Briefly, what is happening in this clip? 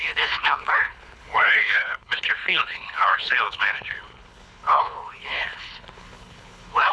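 A conversation heard over a tapped telephone line: thin, telephone-quality voices in turns, with a steady low hum beneath them.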